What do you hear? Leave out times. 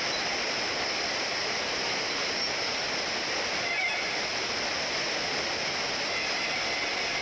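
Steady rushing noise of fast-flowing river water, with a few faint short chirps over it.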